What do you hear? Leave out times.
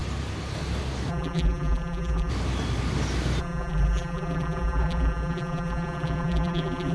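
Low-speed motorbike and scooter engines running in a narrow street, a steady low rumble of traffic.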